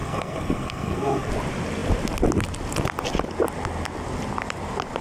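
Wading through shin-deep floodwater: water sloshing and splashing around the legs with each step, over a steady hiss. A burst of sharper splashes comes around the middle.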